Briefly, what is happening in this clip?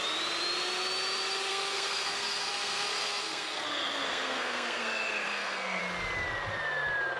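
Evolution S380CPS cold-cut metal chop saw cutting square steel tubing. A few light clicks of the vise and work handling come first.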